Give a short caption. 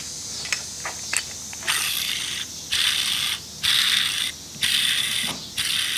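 Crankshaft of a disassembled Stihl leaf-blower two-stroke engine handled in its crankcase.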